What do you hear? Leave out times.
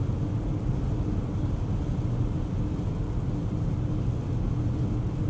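Inside the cabin of a 2024 Volvo XC40 B3 cruising steadily on a wet road: a steady low drone of the four-cylinder petrol engine and road noise, with tyre hiss from the wet surface.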